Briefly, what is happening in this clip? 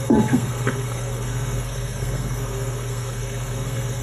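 Covered stainless steel stockpot of beef stock boiling on a gas burner: a steady hiss with a low hum.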